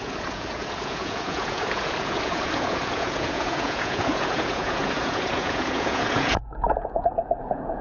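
Stream water rushing over rocks, heard with the microphone just above the surface. About six and a half seconds in, the camera plunges under the water: the sound turns muffled, with underwater gurgling and scattered bubble pops.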